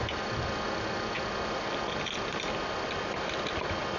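Light, scattered clicks and ticks of small metal parts in a cassette-deck mechanism being handled and fitted by hand.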